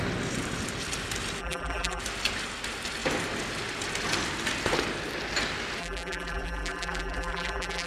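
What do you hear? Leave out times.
Submerged arc welding running: a steady crackling hiss, broken by a few louder noisy swells and sharp knocks.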